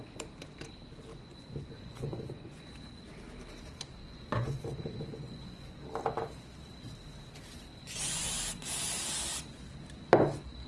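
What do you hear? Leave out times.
Rusted metal parts of a cheap replica revolver being handled and picked apart on a wooden workbench: scattered clinks, taps and scrapes of metal on wood and of steel forceps on the rusty frame.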